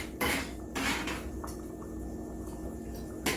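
A spoon scraping and stirring in a pot of black-eyed peas: a few strokes about two a second, then a lull and one more stroke near the end.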